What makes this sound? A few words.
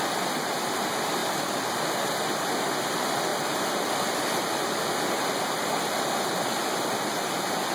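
river rapids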